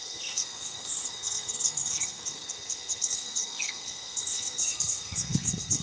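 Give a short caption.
Flock of scarlet honeyeaters calling, many short high chirping notes in quick runs, over a faint steady high tone.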